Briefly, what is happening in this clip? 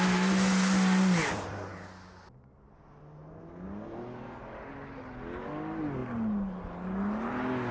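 BMW M4 Competition's twin-turbo straight-six engine driven hard, its note climbing and falling again and again through the gears.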